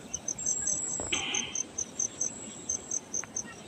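An insect chirping in the grass: a faint, steady run of short high chirps, about five a second. A brief soft rustle comes just over a second in.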